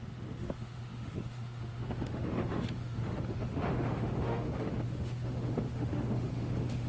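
A steady low engine hum with wind buffeting the microphone, a little louder from about two and a half seconds in.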